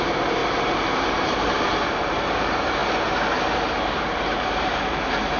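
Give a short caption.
British Rail Class 08 diesel shunter's engine running steadily as the locomotive draws a single coach away at low speed across the station throat.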